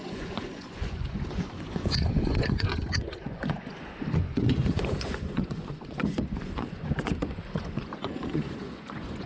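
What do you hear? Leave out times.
Wind buffeting the microphone and water sloshing against a plastic kayak hull: an uneven low rumble that swells and fades.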